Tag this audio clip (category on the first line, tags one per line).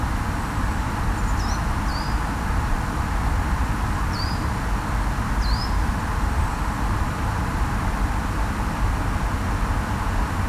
Soundscapes > Nature
nature
phenological-recording
alice-holt-forest
soundscape
field-recording